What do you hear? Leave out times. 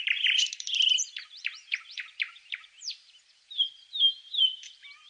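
Blue tits chirping: rapid trilled runs of short, high notes, broken by brief pauses.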